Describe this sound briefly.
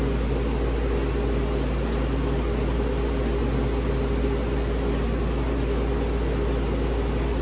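Steady mechanical hum of a machine running, slowly growing louder.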